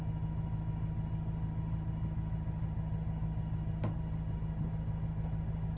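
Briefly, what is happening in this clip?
Bus engine running at a steady speed, heard from inside the passenger saloon as a constant low hum.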